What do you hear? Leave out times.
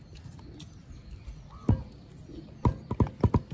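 Stone pestle pounding spices in a stone mortar.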